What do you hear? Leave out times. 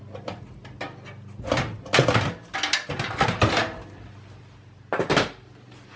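Metal power supply unit being slid and lifted out of a steel PC tower chassis: scraping and knocking of metal on metal.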